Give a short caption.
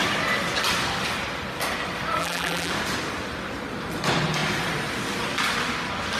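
Ice hockey play in an indoor rink: scattered sharp knocks of sticks, puck and boards over a steady rink hum, with spectators' voices in the background.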